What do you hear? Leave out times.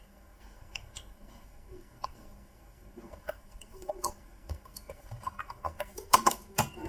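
Typing on a computer keyboard: irregular key clicks in short runs with brief pauses.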